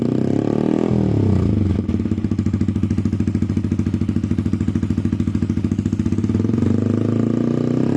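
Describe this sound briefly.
Yamaha MT-15's single-cylinder engine breathing through a Leo Vince slip-on exhaust with the dB killer removed, idling steadily.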